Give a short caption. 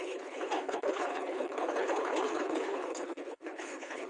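Hydraulic crawler excavator digging in broken rock: the engine runs under a dense clatter and scrape of stones against the bucket, with many sharp knocks throughout.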